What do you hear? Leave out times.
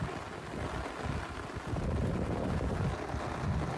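Heavy rain pouring onto a flat concrete rooftop, a dense steady hiss of drops.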